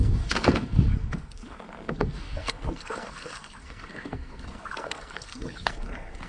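Sounds aboard a fishing kayak: gusts of wind rumbling on the microphone, with several sharp knocks and splashy water sounds scattered through.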